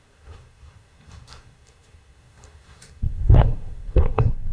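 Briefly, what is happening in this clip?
A few faint clicks.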